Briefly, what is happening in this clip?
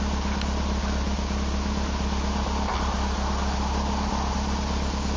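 Alfa Romeo 33 engine idling steadily at the exhaust.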